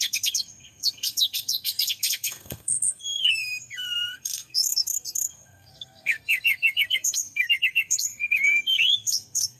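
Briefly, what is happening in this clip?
Male hill blue flycatcher singing: a fast, varied run of high whistles, swooping notes and rapid rolling trills in long phrases broken by brief pauses.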